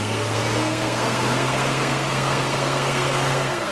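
Engine of a bobbed M35-series military 2½-ton truck (deuce) pulling through deep mud, holding a steady low note under load that falls away just before the end.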